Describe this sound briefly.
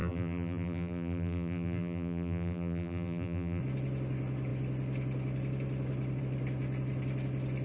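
An engine running at a steady, unchanging speed: an even low drone with a fast mechanical clatter over it.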